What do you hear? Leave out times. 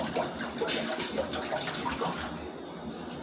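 Water poured from a plastic bottle into a pan on a gas stove, a steady pouring sound broken by irregular small splashes.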